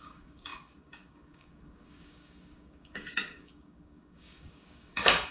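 Metal spatula clinking and scraping against a glass baking dish and a ceramic plate as a serving of casserole is cut out and set on the plate. It makes a string of light clinks, with the loudest near the end as the spatula is set down.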